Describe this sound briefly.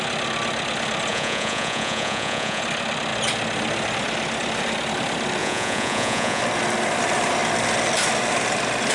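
Takeuchi TL150 tracked skid steer loader's diesel engine running steadily under load while it works a bale grapple.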